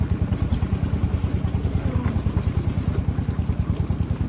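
Small engine idling steadily out of sight, a fast even chugging pulse.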